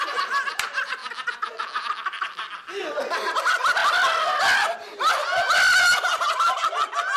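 Several people laughing loudly together, in overlapping cackles and hoots. There is one sharp click about half a second in.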